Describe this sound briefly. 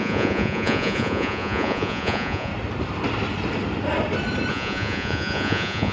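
Millat Express passenger coaches of Pakistan Railways rolling past the platform, their steel wheels clattering steadily over the rails, with thin high wheel squeals coming and going.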